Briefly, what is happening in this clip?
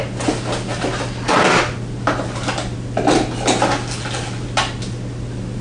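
Rummaging through parts bins and drawers: scattered clicks and knocks.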